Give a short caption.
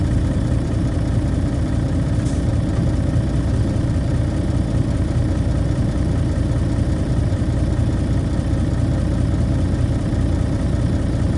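Diesel engine of a Nissan Diesel KC-UA460NAN city bus running steadily with a low hum.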